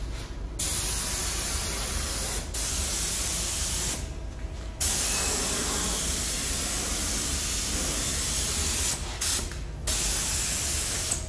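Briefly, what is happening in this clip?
Compressed-air paint spray gun hissing as paint is sprayed onto a car body, in long stretches broken by several brief pauses.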